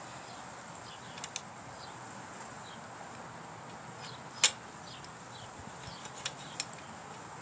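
Scattered clicks and clinks of metal parts being handled and fitted on a moped's frame, with one sharper clink about halfway through.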